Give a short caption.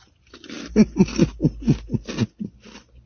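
Crunching as a woman chews potato chips.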